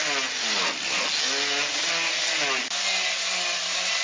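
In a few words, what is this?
angle grinder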